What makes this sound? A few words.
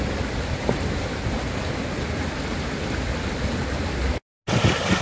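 waterfall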